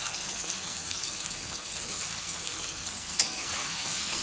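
Chicken livers sizzling in hot oil in a wok, a steady frying hiss. About three and a half seconds in, a metal spatula knocks against the wok as stirring begins.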